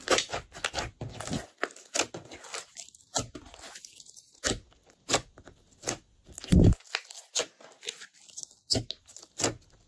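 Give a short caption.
Glossy slime being squeezed, stretched and folded by hand, giving irregular sticky pops, clicks and crackles.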